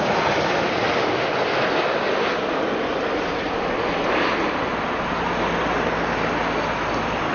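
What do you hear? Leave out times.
Boeing 787 airliner's jet engines roaring as it passes low and close on final approach to land.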